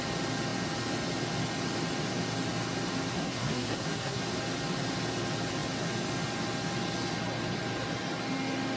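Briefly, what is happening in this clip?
Toshiba BTD-200QF CNC horizontal boring mill running, a steady machine hum with several faint high whines, as its rotary table slowly turns.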